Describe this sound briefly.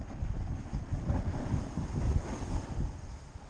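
Wind buffeting the microphone in uneven gusts over a steady rushing hiss.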